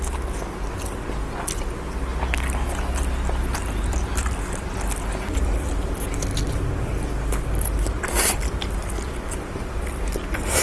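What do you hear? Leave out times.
Close-up chewing and slurping of instant fried noodles (mie goreng) eaten by the forkful, with many small scattered clicks.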